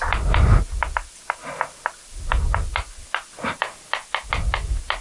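Chalk writing on a chalkboard: an irregular series of sharp chalk taps and strokes, several a second, with a few dull low knocks from the board.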